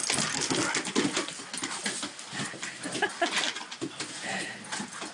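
Dogs play-fighting on a wooden deck: a busy scuffle of quick scrabbling and knocking on the boards, mixed with short dog vocal sounds.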